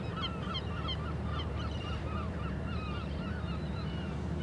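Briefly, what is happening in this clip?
Steady low hum of a passing cruise ship's engines and machinery, with a flock of birds calling.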